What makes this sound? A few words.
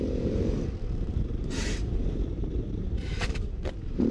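motorcycle engine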